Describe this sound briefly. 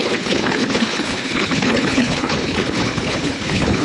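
Yeti SB130 mountain bike ridden fast down a rough dirt trail, heard from the bike or rider: a steady rush of tyre and trail noise with constant small rattles and clicks from the bike.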